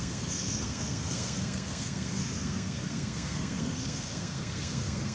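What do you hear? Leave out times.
Steady outdoor background noise: a low rumble under an even hiss, with a few faint high chirps.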